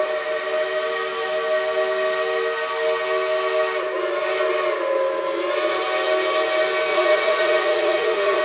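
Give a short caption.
Multi-note chime steam whistle sounding three long blasts.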